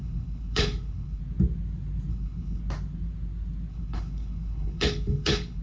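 A small tactile push button on a breadboard clicking as it is pressed several times, with a close pair of clicks near the end, over a steady low hum.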